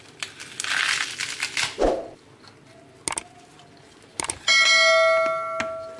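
Fresh dill and leafy greens being torn and crumpled by hand, rustling, with a few light knocks against the chopper bowl. About four and a half seconds in comes a single bell-like ding that rings and fades over a second or two.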